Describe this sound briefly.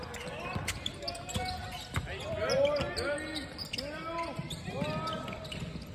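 Basketball game on a hardwood court: sneakers squeaking again and again as players run and cut, with a basketball bouncing and players' voices.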